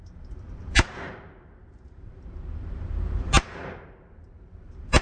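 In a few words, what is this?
pistol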